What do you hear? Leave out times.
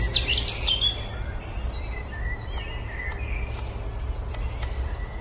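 Birds chirping.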